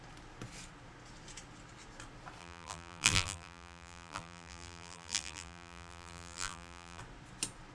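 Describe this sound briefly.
Clear plastic lids being pressed and snapped onto small plastic portion cups, giving many irregular sharp clicks and taps.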